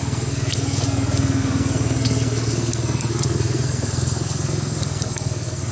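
A motor vehicle engine running steadily with a low drone, with a few faint scattered clicks over it.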